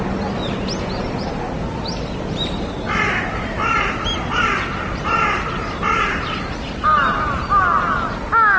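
A crow cawing: a quick run of short caws starting about two and a half seconds in, then a few louder caws that slide downward in pitch near the end. Faint small-bird chirps come early on.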